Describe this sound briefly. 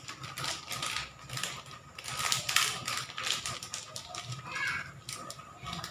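A metal spoon clinks against a plastic bowl and a foil powdered-milk sachet crinkles as it is handled and folded.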